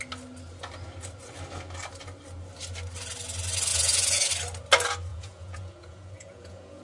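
Hacksaw blade cutting through a CPVC pipe by hand: a rasping scrape that swells for about two seconds, then stops with a sharp crack. Light ticks of handling around it.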